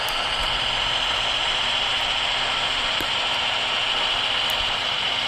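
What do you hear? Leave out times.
Model train running slowly along the track. The Brawa V 100 model diesel locomotive's electric motor whirs steadily, with a few faint clicks as the wheels pass over the rails.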